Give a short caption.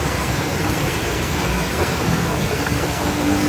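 Shallow stream water running steadily.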